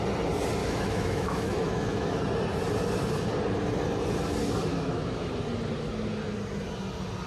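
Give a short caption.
PR GL-400 slab-edging line running: electric motors and circular saws make a steady hum while a pine slab is fed through and cut into boards. Several brief hissing bursts come from the cut.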